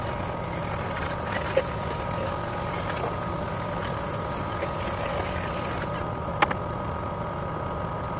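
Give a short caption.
Water spraying from a garden hose nozzle into an air-conditioner condenser unit to rinse its coil, over a steady mechanical hum.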